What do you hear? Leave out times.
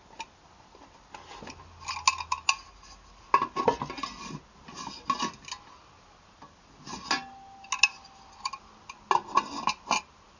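Swedish army mess kit tins and lids, aluminium and stainless steel, clinking, knocking and scraping against each other as they are handled, pulled apart and set down on a wooden table. Irregular clanks with a brief metallic ring.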